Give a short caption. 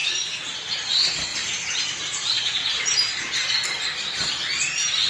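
Small caged finches, Gouldian finches among them, chirping and calling in a continuous high chatter, with a longer arching call now and then. Occasional soft knocks and wing flutters sound as birds hop and fly about the cage.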